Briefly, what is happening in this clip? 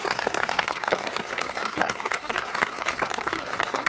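Large stadium crowd applauding, many hands clapping in a dense, steady patter right after the farewell speech's closing thanks.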